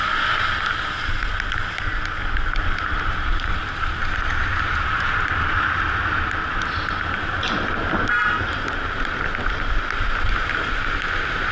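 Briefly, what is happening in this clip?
Muffled ride noise of a bicycle moving through wet city traffic: a steady hiss of tyres on wet pavement, wind and passing cars, with frequent small clicks and knocks.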